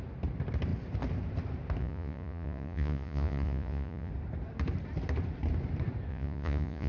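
Fireworks display going off: an irregular run of sharp bangs and cracks, several a second at times, over a steady low rumble.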